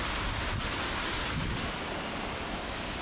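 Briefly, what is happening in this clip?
Small rocky stream rushing and splashing over little cascades, a steady hiss of water.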